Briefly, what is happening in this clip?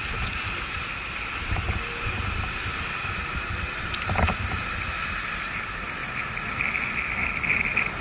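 Street traffic and road noise heard from a bicycle-mounted camera, with wind rumble and a steady high whine throughout.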